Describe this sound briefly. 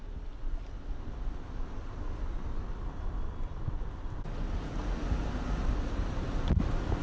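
Loud, steady low rumble of wind buffeting the microphone, mixed with car road noise on a wet road.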